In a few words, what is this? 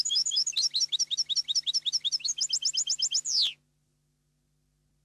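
goldfinch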